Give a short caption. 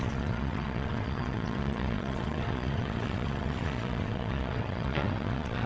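Vehicle ferry's diesel engine running steadily at idle, a low hum with a steady drone.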